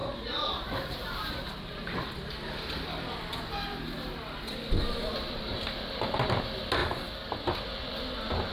介壽獅子市場, Nangan Township - In the market
In the market, Traffic Sound
連江縣, 福建省 (Fujian), Mainland - Taiwan Border, October 2014